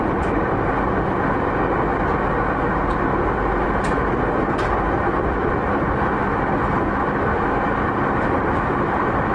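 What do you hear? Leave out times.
JR East E231-3000 series electric train with Mitsubishi IGBT-VVVF drive, running steadily along the track: a continuous rumble of wheels on rail with a few sharp clicks.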